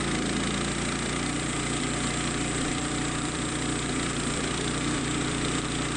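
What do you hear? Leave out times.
Woodland Mills HM122 bandsaw mill's Kohler gas engine running steadily under load as the band blade saws through a cedar log.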